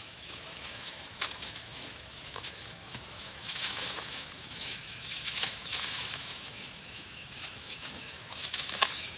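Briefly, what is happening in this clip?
Hands crushing a dry, crumbly grey block and sifting the loose gritty powder through the fingers: continuous dry crunching and trickling with many small crackles.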